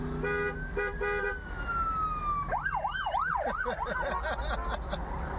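A vehicle horn gives three short toots, then a siren sounds: a tone sliding down, then about a second of fast up-and-down yelping. Steady car engine and road noise run underneath.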